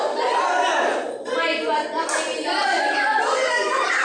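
A group of children shouting and cheering over one another, many voices at once without a break.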